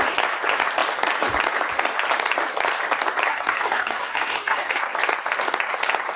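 Audience applauding: many people clapping steadily together, a dense and even patter of claps.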